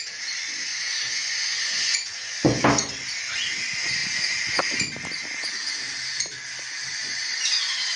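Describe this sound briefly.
Budgerigar chicks begging with a constant high chirping chorus as they are hand-fed, with a few sharp clinks of the feeding spoon against a small glass jar.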